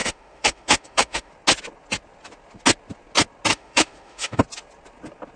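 Sharp, short clicks and knocks coming irregularly, two or three a second, from hand work on a recliner chair's metal mechanism.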